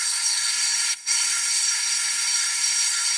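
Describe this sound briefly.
Tormach PCNC 770 CNC mill spindle running while a small end mill cuts a rectangular opening in an enclosure box: a steady high whine with cutting hiss.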